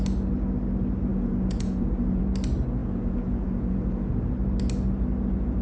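A computer mouse clicking in four short bursts, over a steady low hum.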